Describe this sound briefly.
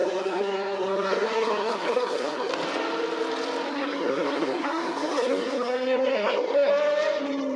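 Engines of two or more Boss GP open-wheel racing cars at high revs, their pitches overlapping, climbing through the gears and falling back on the lift-off into corners.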